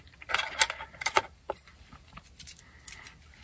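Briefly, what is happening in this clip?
A person chewing and biting food close to the microphone: soft wet mouth clicks.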